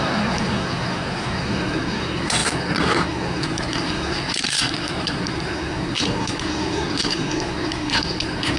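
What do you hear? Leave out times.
Scattered small metallic clicks and scrapes as a cutter blade and the starter's steel field-coil frame are worked on the bench, cutting away the coil's old burnt wrapping.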